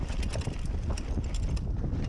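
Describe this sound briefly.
Wind buffeting the camera microphone and knobby tyres rumbling over a dirt trail as a downhill mountain bike descends at speed. Sharp clacks and rattles from the bike come through over bumps.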